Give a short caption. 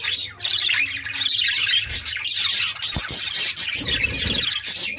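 A flock of budgerigars chattering and chirping without pause, many birds calling over one another, with a few low thuds now and then.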